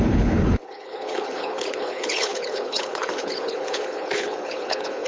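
Plastic grocery bags crinkling and rustling in a car's cargo area, with many small clicks and short high squeaks over a faint steady hum.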